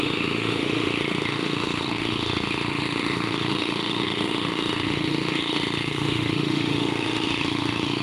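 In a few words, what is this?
boat engine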